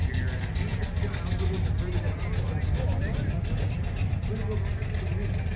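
A 1969 Dodge Charger R/T's 375-horsepower 440 big-block V8 running at low speed with a steady, deep exhaust note as the car pulls away. Voices talk in the background.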